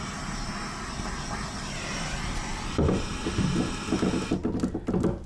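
A small handheld butane torch hissing steadily as it is passed over wet acrylic pour paint to bring up silicone cells; it cuts off about four and a half seconds in. A single sharp knock near the middle, and light handling knocks at the end.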